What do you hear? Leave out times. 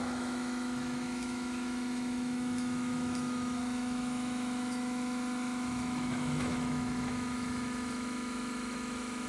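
Samco TC-115 press running with a steady electric hum.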